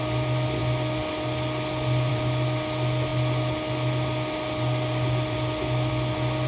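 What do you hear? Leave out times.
Elegoo Neptune 2S 3D printer running a print: a steady hum of its cooling fans with a low motor drone that pulses and briefly drops out as the print head and bed move.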